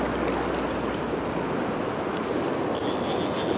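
Fast river water rushing steadily over rocks, with a brief higher-pitched buzz about two and a half seconds in.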